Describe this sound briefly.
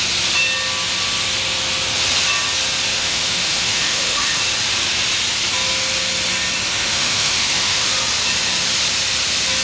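Santa Fe 3751, a 1927 Baldwin 4-8-4 steam locomotive, starting its train.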